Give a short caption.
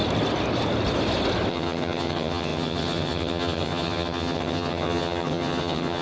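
Steady outdoor background noise: an even rumble and hiss with a faint high-pitched whine running through it.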